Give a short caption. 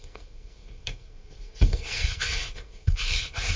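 Shrink-wrapped trading-card hobby boxes being handled and slid against each other.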